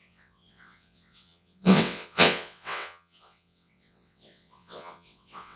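Two loud splashes of water about half a second apart, followed by a few softer splashes and trickles, as warm water is splashed and poured over a baby during a bath.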